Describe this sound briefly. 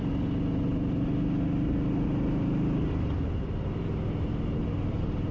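Harley-Davidson Fat Boy Lo's V-twin engine running steadily under way. Its pitch climbs slightly.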